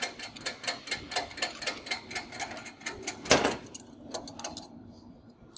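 Ratchet wrench clicking quickly and evenly while the jam nut on a conveyor belt cleaner's spring tensioner is locked. About three and a half seconds in there is a single louder knock, and the clicking stops.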